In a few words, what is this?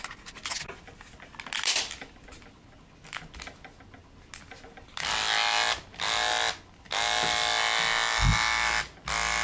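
beard trimmer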